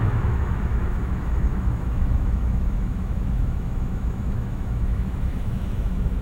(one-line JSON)
{"title": "Montreal: Parc & Laurier (waiting for Bus #51) - Parc & Laurier (waiting for Bus #51)", "date": "2009-02-12 00:38:00", "description": "equipment used: Olympus LS-10 & OKM Binaurals\nWaiting for bus 51 to arrive at Parc & Laurier to take me home. Listen for the late-night aggressive drivers.", "latitude": "45.52", "longitude": "-73.60", "altitude": "83", "timezone": "America/Montreal"}